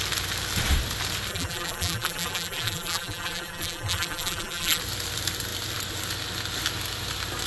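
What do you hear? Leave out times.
Fried rice sizzling in a HexClad hybrid wok as it is stirred with a spatula.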